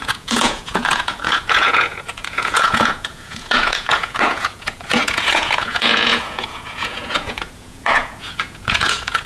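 Cardboard-and-plastic blister pack being peeled and torn open by hand, crinkling and crackling irregularly, with a few sharp clicks. A small CR1/3N lithium button-type battery is set down on a hard tabletop.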